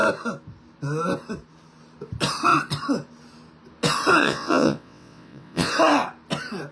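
A man coughing in a fit of about six coughs, some drawn out and voiced, after inhaling a hot dab of cannabis concentrate.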